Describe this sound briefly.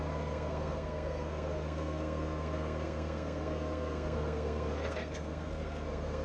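Branson 4520 tractor's diesel engine running steadily while working a box blade.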